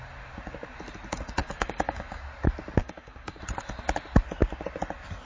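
Typing on a computer keyboard: a quick, irregular run of key clicks with several much louder key strikes around the middle, stopping shortly before the end.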